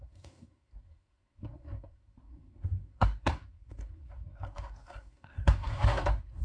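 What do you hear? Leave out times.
Hard plastic toy parts clicking and knocking as Playmobil wheels are pressed onto a toy car's axles.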